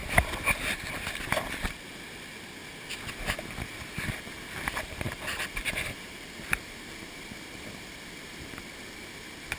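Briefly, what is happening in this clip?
Steady rushing of whitewater pouring through a dam spillway into a rocky rapid.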